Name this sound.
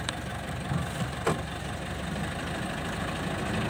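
vehicle engine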